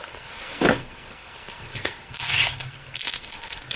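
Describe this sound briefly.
Plastic shrink-wrap being torn off trading-card hobby boxes, with plastic and foil wrappers crinkling as they are handled: irregular rips and rustles with frequent sharp crackles.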